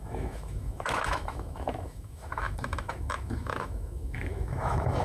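Scattered light clicks and rustles from wires and plastic connectors being handled on a circuit board, the sharpest click about half a second in.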